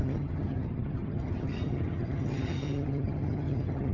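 KiHa 54 diesel railcar running along the line, heard from inside its rear driver's cab: a steady low engine drone with running noise, and a few brief higher rattles.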